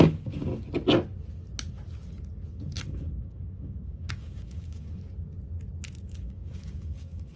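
A scalpel cutting and scraping through the nasal septum's bone and cartilage: scattered short crunching clicks and scrapes, with one louder sharp crack just after the start.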